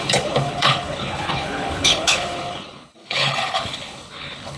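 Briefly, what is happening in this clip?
A metal spatula knocking and scraping against a non-stick frying pan while turning slices of toasting brown bread.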